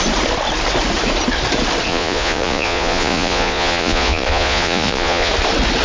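Hippos wading through ankle-deep floodwater: a steady sloshing and splashing of water around their legs.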